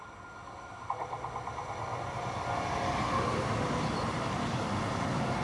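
Electric multiple-unit passenger train approaching and passing close by on the rails. Its rolling noise swells to its loudest about two and a half seconds in and stays there, with a quick run of clicks about half a second in.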